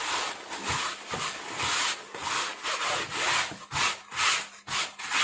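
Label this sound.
tissue wiping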